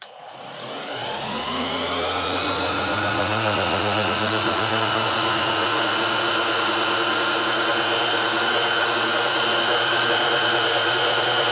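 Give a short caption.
RYOBI RSE-1250 random-orbit polisher with a buffing pad, polishing a lacquered guitar neck.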